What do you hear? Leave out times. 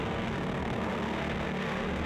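Racing go-kart engine running hard at speed, recorded onboard at close range, its note dipping and rising slightly through the corners over a constant loud rushing noise.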